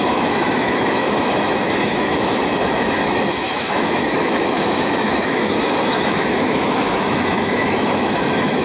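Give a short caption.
Freight train of open-top hopper cars rolling past close by: a steady, loud rumble of steel wheels on the rails.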